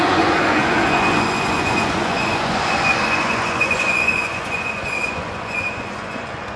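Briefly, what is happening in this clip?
A passenger train hauled by two Class 5E1 electric locomotives rolling slowly past, its steel wheels rumbling on the rails.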